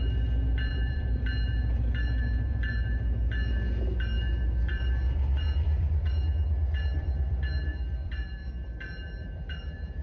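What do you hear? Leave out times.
EMD GP38 locomotive's 16-cylinder 645 diesel engine rumbling as it pulls a passenger train slowly past.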